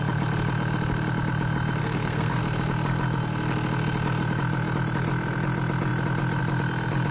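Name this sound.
paramotor engine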